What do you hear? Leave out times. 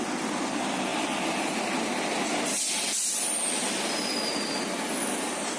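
Express passenger train hauled by a WAP-4 electric locomotive passing through a station: steady rumble of the locomotive and coaches running over the rails.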